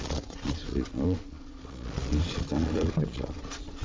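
Rustling and crinkling of newspaper bedding, with scattered knocks, as a reticulated python is pulled off her clutch of eggs. A few short, low-pitched sounds come about a second in and again near three seconds.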